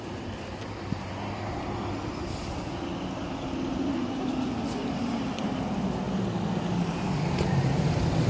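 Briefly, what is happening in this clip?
Street traffic noise.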